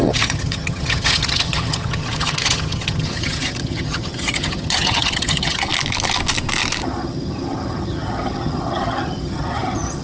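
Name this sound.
plastic packet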